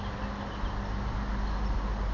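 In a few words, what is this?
outdoor ambience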